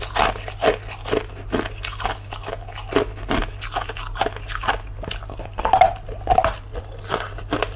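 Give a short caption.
A person biting and chewing hard ice close to the microphone: irregular crisp crunches and cracks, some much louder than the rest, over a faint steady low hum.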